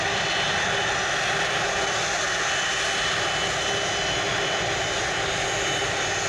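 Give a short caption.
Jet airliner engines running: a steady, loud rush of engine noise with a thin high whine over it.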